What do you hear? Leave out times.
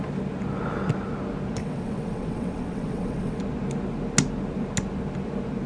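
Lock picking on an ASSA Ruko Flexcore cylinder: a pick and tension wrench working the pins give faint, scattered small ticks.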